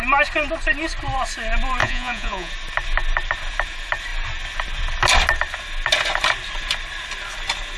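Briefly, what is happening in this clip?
Rescue crew talking intermittently while working on a wrecked car.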